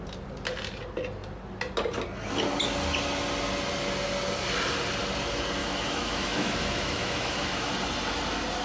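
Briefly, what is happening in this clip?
A few scattered knocks and clicks.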